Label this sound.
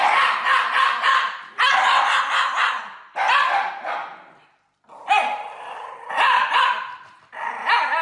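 dog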